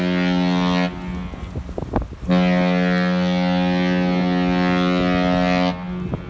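Cruise ship's horn sounding long, deep blasts: one ends about half a second in, the next lasts about three and a half seconds, and a third starts near the end. Wind buffets the microphone in the gaps between blasts.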